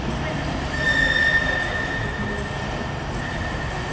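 Bombardier M5000 tram moving past along the platform, its continuous running noise joined about a second in by a steady high-pitched wheel squeal that lasts almost to the end.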